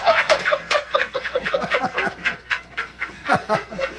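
Several people laughing hard in a quick run of short, falling 'ha' bursts that gradually die down.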